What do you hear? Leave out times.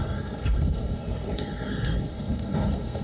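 Soft scraping and rustling of damp coconut coir being spooned and pressed into a small seed-starter pot, with a few faint ticks and a soft knock.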